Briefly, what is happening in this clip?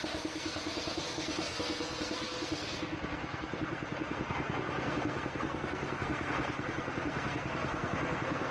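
Single-cylinder diesel engine of a trailer-mounted circular sawmill running steadily at working speed, driving the saw blade as it cuts through coconut trunk.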